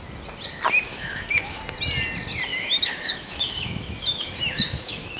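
Songbirds singing in woodland: a busy mix of short chirps and quick warbling phrases from several birds. A few sharp knocks from a hand handling the phone cut in, one about half a second in and a couple near the end.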